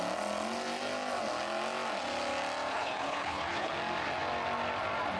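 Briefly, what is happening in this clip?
Built Duramax 6.6-litre V8 turbo-diesel pickup with compound twin turbochargers making a full-throttle quarter-mile drag-strip pass. Its engine note bends up and down as it goes through the gears.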